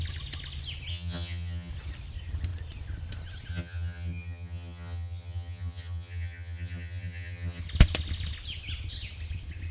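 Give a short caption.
Wood campfire crackling.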